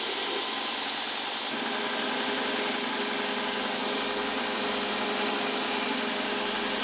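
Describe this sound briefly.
Belt grinder running with a metal sword pommel pressed against the abrasive belt at the contact wheel, grinding it to shape.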